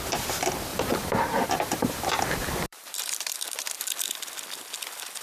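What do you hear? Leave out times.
Small clicks, crinkling and scraping from hand-tightening screws into a Ram ProMaster's plastic cab headliner trim with a screwdriver, the trim and hands rubbing and creaking as they work.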